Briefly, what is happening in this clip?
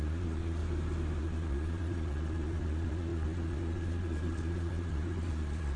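Inside a Class 170 Turbostar diesel multiple unit: the steady low drone of its underfloor diesel engine and running gear as it runs into a station.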